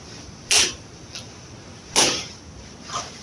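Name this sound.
finger snap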